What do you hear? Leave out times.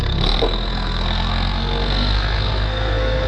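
1979 Allis-Chalmers 715B backhoe's diesel engine running.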